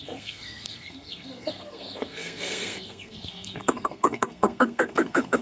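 Brooder chicks peeping, many short, high falling chirps. About three and a half seconds in, a fast, even run of sharp knocks begins, about five a second, and is the loudest sound.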